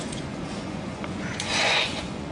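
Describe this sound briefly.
Gloved hands tearing apart a large marinated shrimp's shell: short wet cracks and crackles.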